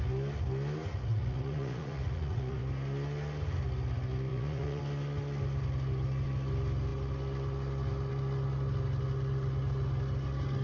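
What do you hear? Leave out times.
Snowmobile engine towing a snow tube.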